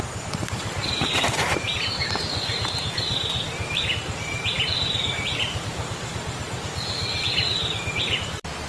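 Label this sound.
bird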